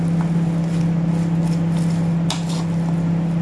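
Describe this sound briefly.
A metal spoon and a ceramic spoon clinking against a ceramic bowl as a salad is tossed, with scattered light clicks, over a steady low hum.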